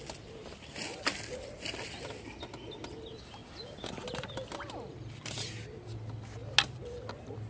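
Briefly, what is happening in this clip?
A small hooked carp splashing at the surface as it is played on a pole and drawn into a landing net: scattered light splashes and handling knocks.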